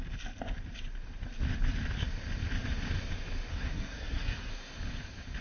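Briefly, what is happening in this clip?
Wind buffeting the microphone in an irregular low rumble, over the hiss of surf breaking and washing up the beach.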